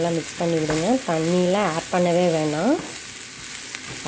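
Ridge gourd pieces sizzling in a nonstick pan as they are stirred with a wooden spatula. Over the sizzle runs a louder series of pitched tones, each held for up to a second and sliding upward at its end, with a short pause about three seconds in.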